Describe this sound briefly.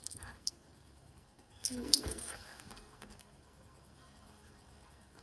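A dog tugging and worrying at a soft toy that a person holds, with irregular scuffling, scattered sharp clicks and knocks, and brief dog sounds.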